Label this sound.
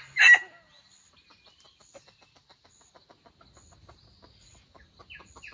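rooster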